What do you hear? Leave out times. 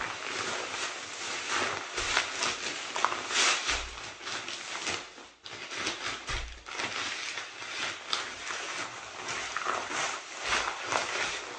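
Plastic bag of ammonium nitrate prills and fine aluminum powder being kneaded and shaken by hand: continuous crinkling of the plastic with the granules rustling and shifting inside as the powder is worked through to coat them.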